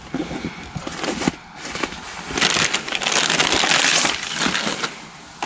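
Resealable plastic food bag crinkling and rustling in the hands as cheese slices are taken out of it. The rustling is faint at first and loudest from about three to four and a half seconds in.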